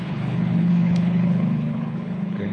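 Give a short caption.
A motor vehicle's engine passing by.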